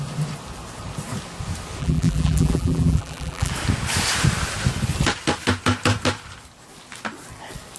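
Soaked barley dumped from a white plastic bucket into a bin: a low rumble of handling, then a rushing slide of wet grain. About four and a half seconds in there is a fast run of about seven sharp knocks.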